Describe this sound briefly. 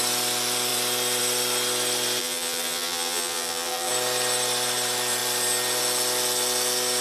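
Leaf blower running steadily at one unchanging pitch, blowing broken sheets of ice off paving slabs.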